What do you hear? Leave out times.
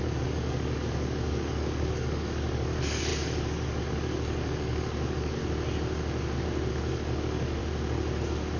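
A 2007 New Flyer D40LF transit bus's 8.9-litre Cummins ISL diesel heard from on board.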